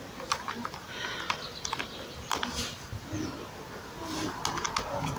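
Scattered sharp clicks and taps from hands working the chain-tensioner area of a Husqvarna e-series chainsaw, which is not running. The loudest click comes about two seconds in, with three quick ones near the end.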